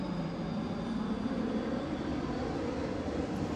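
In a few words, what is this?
aircraft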